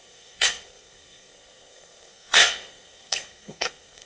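Playful open-hand slaps on skin: a sharp slap about half a second in, a louder one around two and a half seconds, then a couple of lighter smacks in quick succession about a second later.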